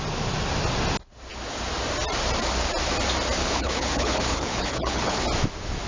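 Heavy rain pouring and gusty hurricane wind, a loud steady hiss of noise. It cuts out abruptly about a second in and builds back; near the end the wind turns gustier, with low buffeting on the microphone.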